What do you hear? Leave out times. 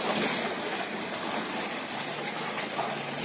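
Continuous splashing and sloshing of shallow water as several people wade through it, plunging bamboo plunge-basket fish traps (polo) into the water.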